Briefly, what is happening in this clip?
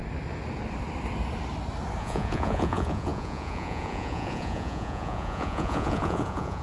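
Road traffic rumble with wind on the microphone.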